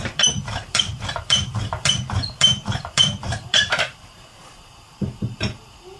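Wooden rolling pin rolling out paratha dough on a wooden worktop, each stroke a low rumble with a short metallic clink from the bangles on the wrist, about two strokes a second. The rolling stops about three and a half seconds in, followed by a few soft knocks.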